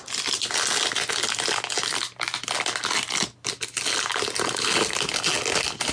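Foil wrapper of a 2011 Donruss Elite baseball card pack being torn open and crinkled by hand, a continuous crackling with two brief pauses.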